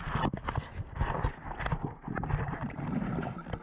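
Underwater noise on a scuba diver's camera: irregular clicks and knocks over a low rumble, with short bursts of bubbling.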